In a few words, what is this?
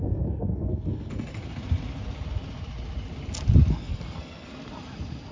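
microphone handling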